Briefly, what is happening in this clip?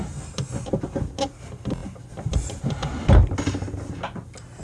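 Things being handled close to the microphone: a run of clicks, knocks and rustling, with a few thumps.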